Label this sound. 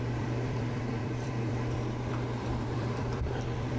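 CV joint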